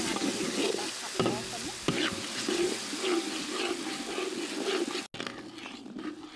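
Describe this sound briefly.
Chili paste sizzling in a metal wok while a metal ladle stirs and scrapes through it, with a few sharp clicks of the ladle against the pan.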